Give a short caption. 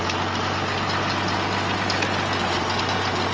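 Farm tractor engine running as the tractor is driven slowly in low range.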